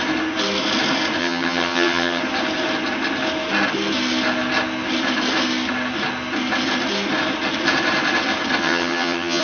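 3D printer's stepper motors whining as the print head moves during a print. The pitch keeps jumping between a few steady tones, changing every fraction of a second with each new move.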